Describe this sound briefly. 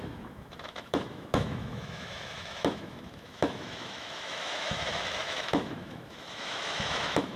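Fireworks going off.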